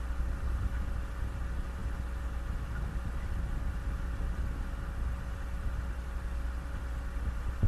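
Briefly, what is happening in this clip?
Steady low rumble and hiss of background noise with a faint constant hum, left running while the room is quiet.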